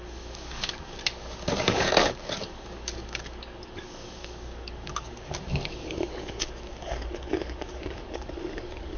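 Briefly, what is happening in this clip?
Freezer frost and ice chunks crunching and clinking close to the microphone, in irregular bursts.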